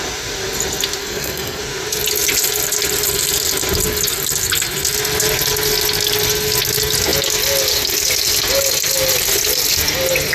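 Water gushing and splashing onto the floor from a washing machine's drain hose as it is pulled off the outlet, starting about one and a half seconds in. It is the water left standing in a clogged top-load washer that will not drain.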